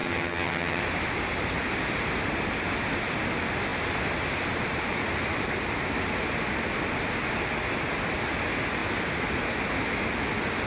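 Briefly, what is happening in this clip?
Steady rushing noise from a running graphite flotation line: cells churning the slurry and froth, with a faint machine hum underneath.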